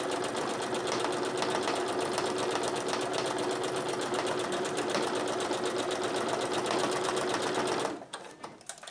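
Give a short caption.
Janome electric sewing machine quilting lines through layered fabric, running at a steady speed.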